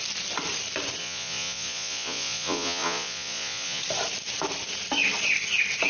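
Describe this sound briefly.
Baby potatoes frying in oil in a nonstick pan.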